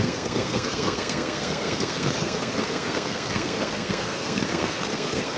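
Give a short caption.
Steady rain falling on wet ground and puddles, heard from just inside a tent, with an even rushing hiss and scattered small drop ticks.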